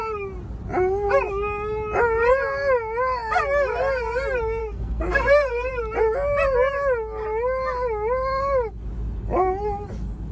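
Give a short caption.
An Alaskan malamute howling over and over in the cabin of a camper van, long wavering howls one after another, worked up by something spotted out of the window.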